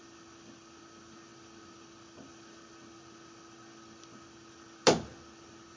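A single sharp bang of water hammer in the water supply pipes inside the wall after a toilet flush, about four and a half seconds in, dying away quickly, over a steady faint hum.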